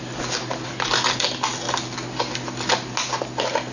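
Clear plastic clamshell food container crackling and clicking as it is handled and its lid opened, an irregular run of sharp clicks over a steady low hum.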